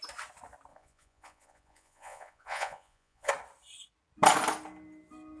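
Metal tools and engine parts clinking and knocking while a two-stroke moped engine is unbolted and lowered out of its frame: several separate knocks, the loudest about four and a half seconds in. A steady hum sets in after it.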